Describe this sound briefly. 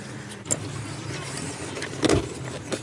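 Scattered clicks, clinks and knocks of a screwdriver and plastic trim as a Toyota Camry's centre console and dash pieces are unscrewed and pried loose.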